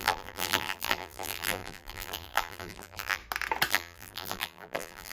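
Dense, irregular crackling and clicking of clear sticky tape and plastic toy packaging being pulled and worked free by hand, dying away near the end.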